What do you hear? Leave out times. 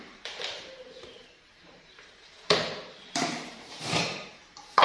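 Hard plastic knocks and clunks on a kitchen counter.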